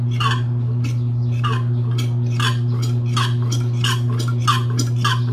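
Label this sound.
motorcycle fork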